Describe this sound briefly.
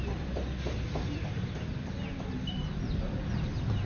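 Outdoor ambience.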